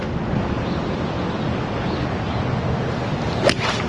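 Steady wind noise on the microphone. About three and a half seconds in comes a single sharp crack as a golf club strikes the ball on a tee shot, followed half a second later by a much fainter tick.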